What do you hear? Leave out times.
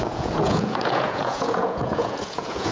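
A large cardboard box and its packaging being handled and opened: continuous scraping and rustling of cardboard with many short clicks and knocks.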